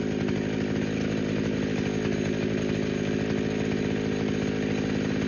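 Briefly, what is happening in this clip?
Pioneer P60 two-stroke chainsaw mounted on a log mill, idling steadily with no cutting load.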